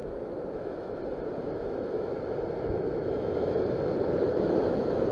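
Ocean swell surging and breaking against a rock ledge: a steady rushing wash of surf that grows gradually louder toward the end.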